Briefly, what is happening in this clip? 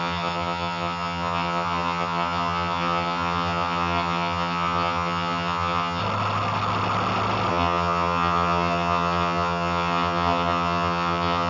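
Vehicle engine running steadily while under way, over a continuous rush of wind and road noise.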